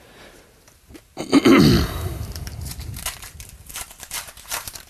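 Foil trading-card pack wrapper crinkling and tearing as it is ripped open by hand, in a run of crackly strokes. About one and a half seconds in comes a short low vocal noise, falling in pitch, which is the loudest sound.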